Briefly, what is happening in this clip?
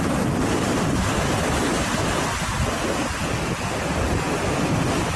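Heavy hurricane-driven surf breaking and washing over rocks in a continuous roar of white water, with wind buffeting the microphone in a gusty low rumble.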